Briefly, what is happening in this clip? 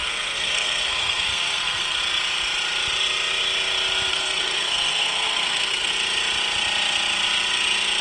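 SL-310 oil-free dental air compressor running steadily with a mechanical hum and hiss.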